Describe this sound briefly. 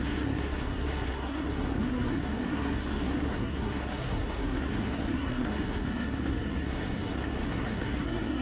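KTM dirt bike engine running at a steady throttle while riding a trail.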